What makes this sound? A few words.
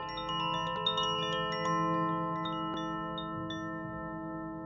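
wind chime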